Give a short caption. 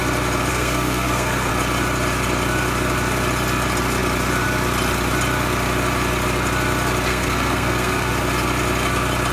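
Italegna IGC70 wood chipper's 7 hp petrol engine running steadily at constant speed.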